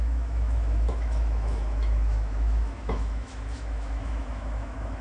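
Pot of soup boiling on a gas stove with a steady low rumble, while a metal spoon stirs it and clinks against the pot about a second in and again about three seconds in.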